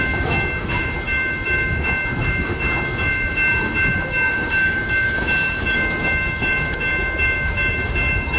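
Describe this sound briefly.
Freight train of covered hopper cars rolling past a grade crossing: a steady low rumble of wheels on rail with scattered clicks. Over it, steady high tones from the grade-crossing warning bell run throughout.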